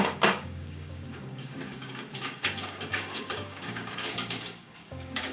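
Hand tools and bolts clinking and rattling against the steel side panel of a Ventrac KC220 stump grinder as its panel bolts are worked loose, with two sharp metal clanks near the start followed by a run of smaller clicks.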